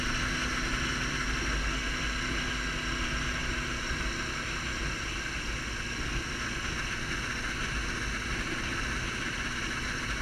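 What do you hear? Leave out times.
Sport motorcycle engine under way.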